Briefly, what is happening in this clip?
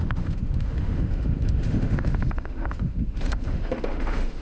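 Mountain bike running down a rough enduro trail, heard up close on the bike: tyres rolling over rock and dirt, with many sharp rattles and knocks from the bike, and wind rumbling on the microphone.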